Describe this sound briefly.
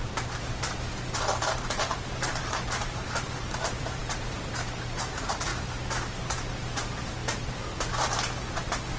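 A steady run of light clicks and taps as small juggling balls land in one hand and a Gigaminx puzzle's plastic layers are twisted.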